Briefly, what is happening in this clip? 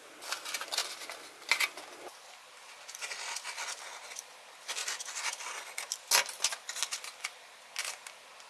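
Depron foam sheets being cut and handled: irregular short scratching, rubbing and squeaking of foam against foam and fingers.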